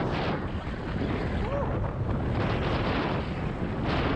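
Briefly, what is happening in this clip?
Wind buffeting the microphone of a camera on a moving mountain bike: a loud, steady rushing rumble.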